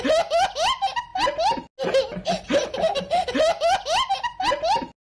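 A young child laughing hard in quick, rising bursts. The same stretch of laughter plays twice, with a short break about two seconds in, and it cuts off abruptly just before the end.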